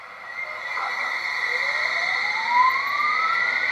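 London Underground S Stock traction motor sound from a model train's DCC sound decoder, played through its small speaker: an electric whine rising steadily in pitch as the train pulls away, over a steady high tone.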